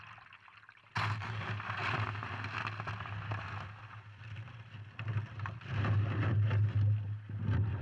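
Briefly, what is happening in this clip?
Stand-up paddleboard moving across calm water.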